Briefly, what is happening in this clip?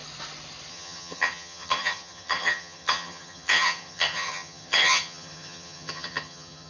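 A metal spoon stirring food in a metal kadai, clinking and scraping against the pan in quick irregular clusters, over a faint sizzle.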